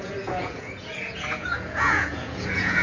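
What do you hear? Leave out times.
Rufous treepie calling: a run of short, repeated notes.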